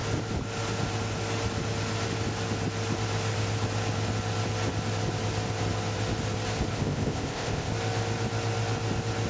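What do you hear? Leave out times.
Motorboat engine running steadily at speed.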